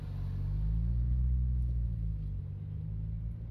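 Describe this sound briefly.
Inside a moving car.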